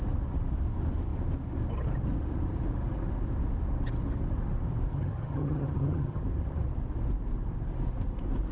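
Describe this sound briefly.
Steady low road-and-engine rumble of a car driving along the road, with a few faint ticks.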